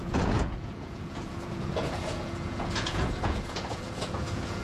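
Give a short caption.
Refuse truck's rear bin lift and hydraulics running steadily while a large four-wheeled wheelie bin is lifted, tipped and emptied into the hopper, with repeated metal clanks and bangs as the bin is shaken and knocked against the lift.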